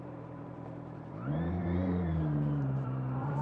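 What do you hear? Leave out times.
Honda CBR650R's inline-four engine under way.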